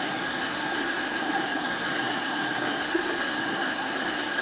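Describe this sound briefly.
KitchenAid stand mixer running steadily, its wire whisk attachment whipping egg whites while hot sugar syrup is streamed in to make Italian meringue. The motor hum holds a few constant tones at an even level.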